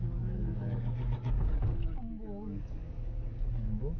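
Cable car gondola running with a steady low hum and rumble, swelling louder about one and a half seconds in, with passengers' voices talking in the cabin over it.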